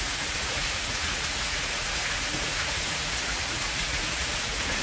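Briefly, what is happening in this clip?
A steady, even hiss like rain.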